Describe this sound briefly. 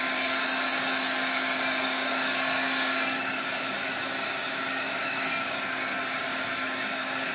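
Electric heat gun running steadily: a continuous blowing rush with a low motor hum, drying stencilled primer paste on the cards.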